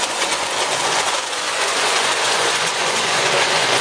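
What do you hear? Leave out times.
Model train layout running: a steady mechanical whirring and rattling of a toy train and its motor on metal track, unbroken throughout.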